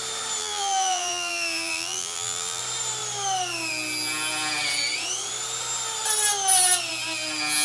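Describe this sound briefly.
Dremel rotary tool running at high speed and cutting into an ATV tire's rubber and steel belts close to the rim. Its whine sags in pitch and recovers again and again as the tool bogs under load.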